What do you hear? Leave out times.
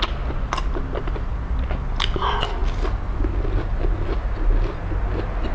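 Close-miked chewing of crispy battered fried food, with scattered sharp crunches and wet mouth noises over a steady low hum.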